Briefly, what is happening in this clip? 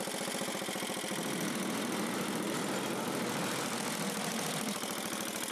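1967 Sears Suburban 10 garden tractor's engine running steadily while pushing snow with its front plow blade.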